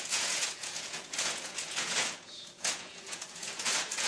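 Plastic L.L.Bean mailer bag crinkling and rustling in irregular bursts as a tiny feral cat moves about inside it.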